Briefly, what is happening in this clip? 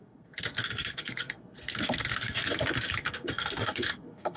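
Fast typing on a low-profile computer keyboard.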